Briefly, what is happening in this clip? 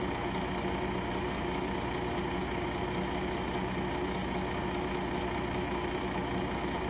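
Diesel engine of an MCI D4000 coach, a Detroit Diesel Series 60 inline-six, idling steadily as heard from on board the bus.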